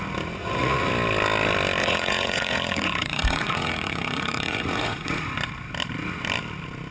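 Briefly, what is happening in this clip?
Dirt bike engine running at low speed, revving up and dropping back repeatedly while picking its way up a loose rocky trail, with rocks clattering and scraping under the tyres.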